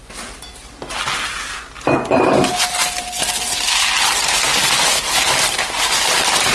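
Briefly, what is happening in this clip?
Enamelware bowls being unwrapped from crinkling paper.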